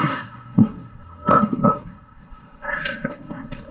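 Thick wooden planks knocked together and set into place while a frame is assembled: a few sharp wooden knocks, the loudest about one and a half seconds in, then a softer scrape.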